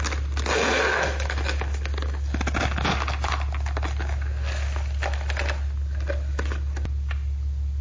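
Handling of a small zippered faux-leather pouch: a sharp click, a short rustle about half a second in, then a few light clicks and clinks around two and a half seconds in. Faint handling sounds follow over a low steady hum.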